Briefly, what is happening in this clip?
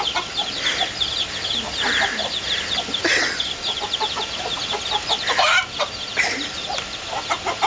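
Chickens clucking continuously.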